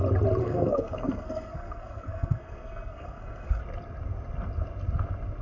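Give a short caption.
Muffled underwater sound: a low water rumble with a steady faint hum and thin whine, and scattered faint clicks.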